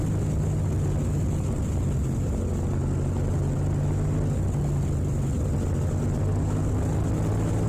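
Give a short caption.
Yamaha MT-07's parallel-twin engine running under way, heard from the rider's seat.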